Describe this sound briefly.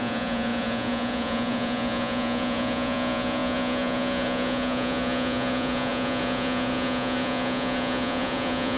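Yamaha MT-125's 125 cc single-cylinder four-stroke engine running under steady throttle on the move, its note rising slowly and evenly in pitch as the bike gathers speed, over a steady rushing noise.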